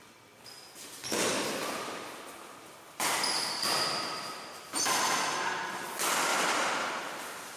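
Badminton rackets striking a shuttlecock during a doubles rally: four sharp hits spaced one to two seconds apart, each echoing in a large hall.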